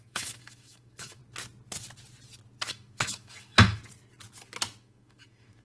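A tarot deck being shuffled and a card drawn by hand: a run of irregular short papery snaps and slaps, with one louder knock about three and a half seconds in.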